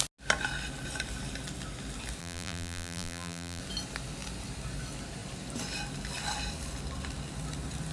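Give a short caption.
A spatula stirring and scraping dry-fried vegetables.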